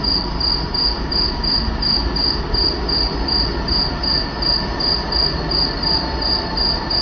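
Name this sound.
cricket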